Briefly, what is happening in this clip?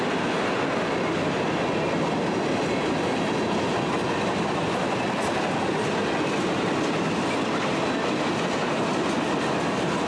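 Freight cars of a mixed freight train rolling past close by.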